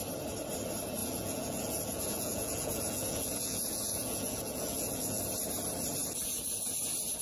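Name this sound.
pressure cooker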